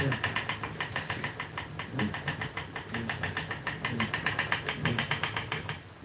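Spinning wheel running as flax is spun onto the turning bobbin and flyer, giving a faint, rapid, even ticking, several ticks a second, that stops at the end.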